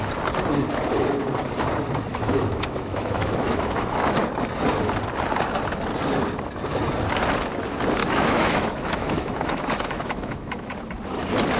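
Wind buffeting the microphone of a mast-mounted action camera on a moving sailboat, a loud, gusting rush.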